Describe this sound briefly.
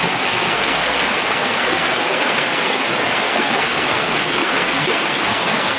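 Small shallow stream running steadily, a constant rush of flowing water.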